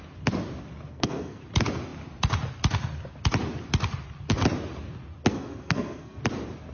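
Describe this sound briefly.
Fireworks display.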